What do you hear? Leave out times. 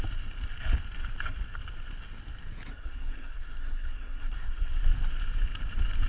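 Wind buffeting the microphone over the rumble of a mountain bike rolling down a rough dirt singletrack trail, with several sharp knocks as the bike jolts over rocks.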